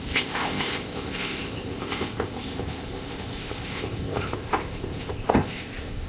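Silicone spatula stirring grated boiled potatoes and spices in a nonstick frying pan: soft scrapes and a few light taps against the pan, over a faint steady hiss.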